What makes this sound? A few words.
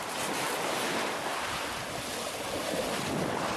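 sea surf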